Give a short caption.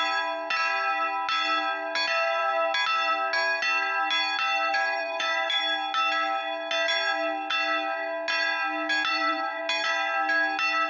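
Two 1913 bronze bells by Schilling & Söhne of Apolda, tuned to e'' and g-sharp'', swinging and ringing together.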